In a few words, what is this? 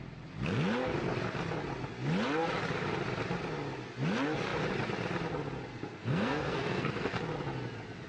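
sports car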